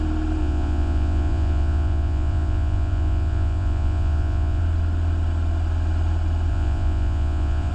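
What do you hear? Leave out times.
Single-engine light aircraft's piston engine and propeller droning steadily in flight, heard inside the cockpit.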